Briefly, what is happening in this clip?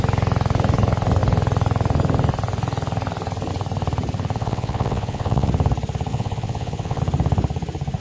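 A boat's engine running with a rapid, even pulse.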